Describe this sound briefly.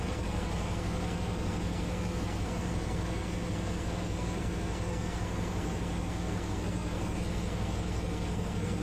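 1994 Bompani BO27027 washer dryer running a wash cycle: a steady mechanical hum from the motor and turning drum.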